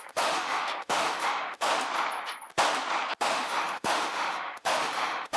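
Semi-automatic pistol fired in a steady string, about eight shots at roughly one every three-quarters of a second, each shot ringing out in a long echo before the next.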